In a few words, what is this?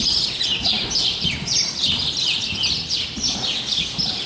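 birds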